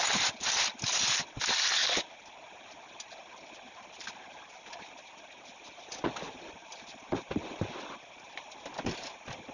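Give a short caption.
Household handling noise.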